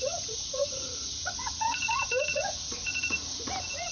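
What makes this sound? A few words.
woman whimpering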